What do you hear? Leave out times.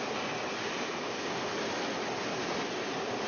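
Freight train of open coal wagons rolling past: a steady loud rumble of steel wheels on rail with a continuous clatter of wheels over the rail joints.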